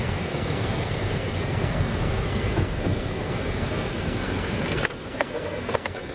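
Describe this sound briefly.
Steady road rumble of tyres and wind inside a moving car's cabin at highway speed.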